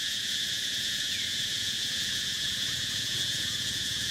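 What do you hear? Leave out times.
A steady chorus of insects: a continuous high-pitched drone in two pitches that holds unchanged throughout.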